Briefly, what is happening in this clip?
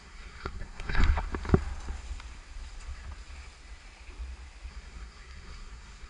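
Skis scraping and chattering over firm, uneven snow during turns on a steep descent, over a steady low rumble of wind on the camera's microphone.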